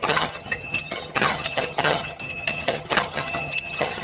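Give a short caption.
Short steel rod pieces, cut to rotor-shaft length by a shearing machine, dropping one after another onto a pile of cut pieces.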